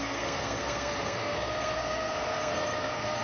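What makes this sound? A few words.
chainsaw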